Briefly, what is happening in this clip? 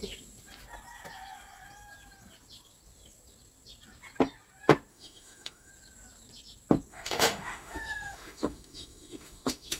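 Mahjong tiles clicking as they are drawn from the wall and set down on the table: scattered single sharp clacks, about a dozen.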